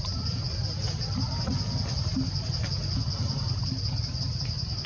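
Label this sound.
insects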